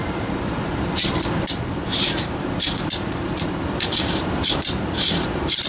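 Sharp metallic clicks of a stainless Ruger New Model Single Six revolver being handled with its loading gate open, as the cylinder and ejector rod are worked. There are about a dozen clicks, spaced irregularly, some in quick pairs.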